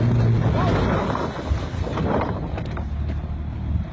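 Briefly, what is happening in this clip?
A timber-laden truck tipping over onto its side: its engine is running.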